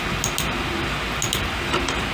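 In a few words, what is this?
computer mouse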